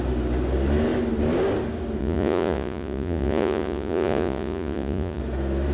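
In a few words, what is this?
race car engine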